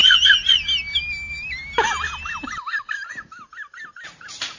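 A dog whining: high, wavering whimpers, one long drawn-out whine first, then a run of quick warbling ones from about two seconds in.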